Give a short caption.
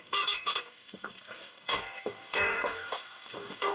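A metal ladle stirring food in an iron wok, scraping and knocking against the pan. Each knock rings on briefly.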